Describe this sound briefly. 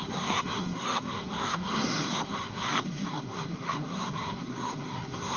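Small long-haired dog snoring faintly in its sleep.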